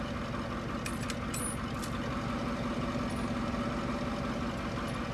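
A large engine idling steadily, with a few faint clicks about a second in.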